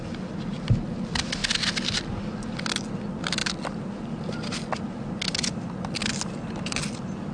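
A small knife cutting a raw onion held in the hand: crisp crunches about once a second, with a quick run of them about one and a half seconds in.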